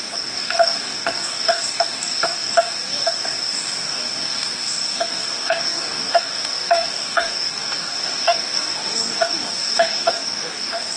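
A steady high-pitched insect drone, with short hollow knocks at irregular intervals over it, some in quick pairs.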